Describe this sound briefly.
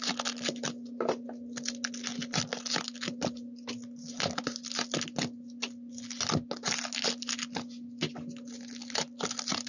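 Pokémon card blister packs being torn open by hand: irregular crackling, tearing and crinkling of the plastic shell, cardboard backing and foil booster wrappers.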